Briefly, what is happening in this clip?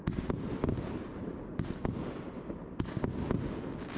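Aerial fireworks display.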